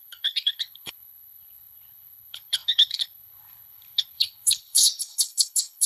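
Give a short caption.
Baby monkey crying in annoyance with short, high-pitched squeals.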